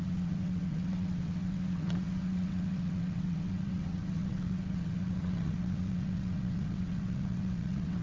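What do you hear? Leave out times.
Small motorboat's engine running at a steady speed, a constant low drone that holds unchanged, likely from a coaching launch pacing a rowing eight.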